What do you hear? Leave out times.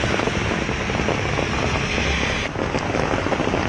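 Heavy rain pouring steadily onto a wet road, a dense even hiss.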